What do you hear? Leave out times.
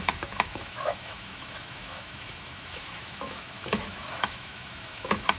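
Beef cubes frying in a nonstick pan with a steady sizzle, while a slotted spatula stirs and scrapes through them, making frequent short scrapes and taps against the pan. Flour is being stirred into the hot fat and browned with the meat to thicken the gravy.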